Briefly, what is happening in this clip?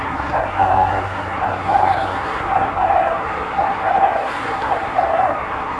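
Spotted dove cooing.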